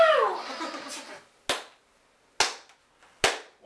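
A voice sliding down in pitch at the start, then three single sharp hand claps a little under a second apart.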